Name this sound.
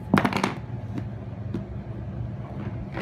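hairbrush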